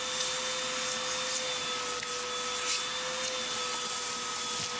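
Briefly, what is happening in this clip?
Vacuum cleaner running with a steady, slightly wavering whine, sucking up a pile of dust and grit through a narrow wand, with grit crackling and rattling irregularly as it is drawn up the tube.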